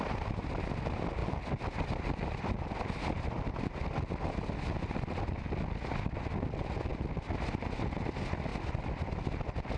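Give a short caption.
Motorcycle cruising at highway speed: a steady rush of wind and road noise, with the engine running underneath, unchanging throughout.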